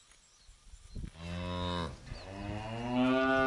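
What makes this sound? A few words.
cow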